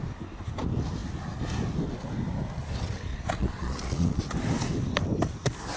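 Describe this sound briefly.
Skateboard urethane wheels rolling over the concrete of a skatepark bowl as the rider carves the walls, with a few sharp knocks from the board spread through the ride.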